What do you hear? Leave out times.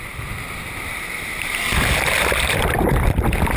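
Tropical-storm surf and wind: a steady rushing noise of breaking waves.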